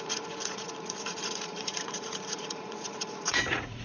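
Scissors cutting printer paper: faint, quick snipping clicks, with one louder sharp sound near the end.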